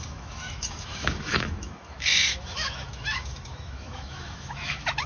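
Bird calls from an aviary: a short rasping call about halfway through, then a wavering call that falls in pitch near the end, with a couple of faint knocks before them.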